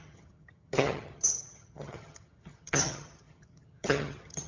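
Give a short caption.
Repeated thuds of a person doing burpees.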